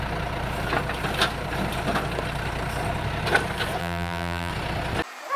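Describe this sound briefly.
Automated side-loader garbage truck working at the curb: its diesel engine runs steadily while the hydraulic arm grabs and tips wheeled carts, with repeated knocks and bangs as carts and trash hit the hopper.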